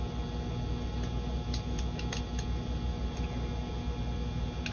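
Small, irregular clicks and ticks of fingers working at the metal frame and parts of a model diesel locomotive, over a low steady hum.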